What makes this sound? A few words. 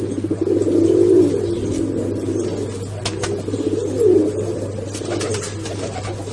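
pigeon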